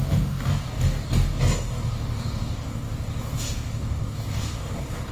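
Dump truck's engine running steadily, with a few knocks in the first two seconds.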